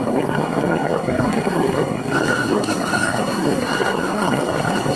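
Wind rushing over the microphone and road noise from a moving motorbike. About two seconds in, a steady high tone joins and holds for about three seconds before stopping.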